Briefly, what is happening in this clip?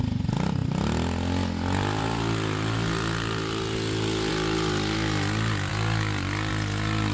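Homemade two-wheel-drive motorcycle's engine, first a low distant hum.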